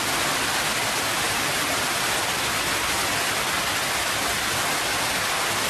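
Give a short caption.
A steady, even hiss that does not change, with no distinct sounds in it.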